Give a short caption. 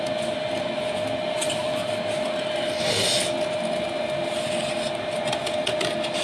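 Scissors snipping through folded golden paper, with the paper rustling as it is handled.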